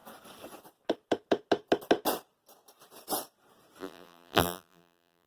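A cooking spoon stirs thick stew in a metal pot, then knocks quickly against the pot about seven times. A few single knocks follow, the loudest about four and a half seconds in.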